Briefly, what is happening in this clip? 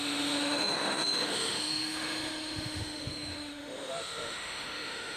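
Outrage Fusion 50 electric RC helicopter flying passes overhead, its main rotor governed at about 1,950 rpm, driven by a Scorpion 4025-630kv motor.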